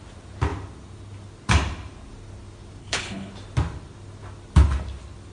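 Soccer ball bouncing on a carpeted floor: five dull thumps at uneven intervals, roughly a second apart.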